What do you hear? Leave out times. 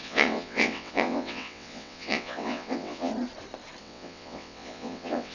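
Two rat terriers play-fighting.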